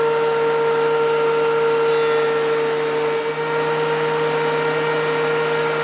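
DeWalt benchtop thickness planer running with a steady motor hum and whine as boards are fed through to flatten their glue faces.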